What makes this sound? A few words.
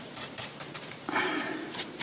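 paintbrush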